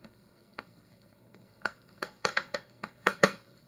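A run of about eight small, sharp clicks and taps over a second and a half, starting just under two seconds in. This is handling noise from the diecast car and its plastic display base as someone starts to unscrew the car from the base.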